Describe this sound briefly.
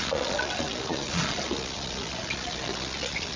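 Liquid being scooped and poured in a steel bucket.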